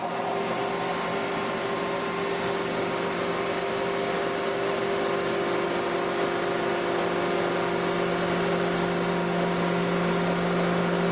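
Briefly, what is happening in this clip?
A 500-ton hydraulic press running with a loud, steady multi-tone whine as its ram squashes a fitness ball.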